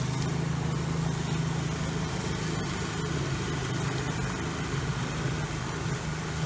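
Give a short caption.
An engine running at a steady low drone, with the hiss of hot water poured from a kettle onto icy concrete steps.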